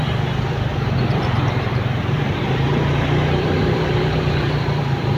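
A motorcycle engine running steadily while the bike moves slowly through dense traffic, with road and traffic noise around it.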